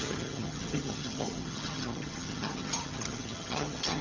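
Steady low mechanical hum of several even tones inside a steel compartment, with a soft knock about a second in and a few faint ticks.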